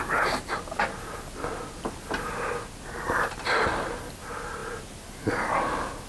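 Close, irregular rustling, clicking and breathy handling noises as a small quadcopter frame with its motor wires is picked up and moved about, over a faint steady hum.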